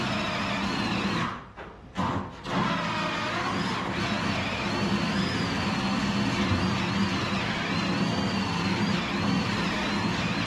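Cordless drill boring an angled hole through a wood stud, the motor whining with its pitch wavering as the bit loads up. It cuts out briefly about one and a half seconds in, then runs on steadily and stops near the end.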